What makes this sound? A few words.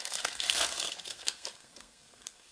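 card pack wrapper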